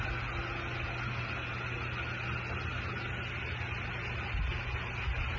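Steady low machine hum under an even hiss, with a couple of brief low bumps about four and a half seconds in.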